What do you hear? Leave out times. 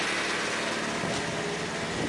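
A motor engine running steadily with a hum of several tones, over a loud rushing noise.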